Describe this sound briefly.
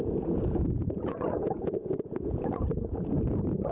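Muffled underwater noise picked up by a camera below the surface: a steady low rumble and gurgling of moving water, with scattered clicks and knocks.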